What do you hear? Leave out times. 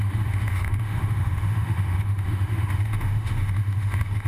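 Rally car engine heard from inside the cabin at speed, its revs rising and falling over steady road and gravel noise.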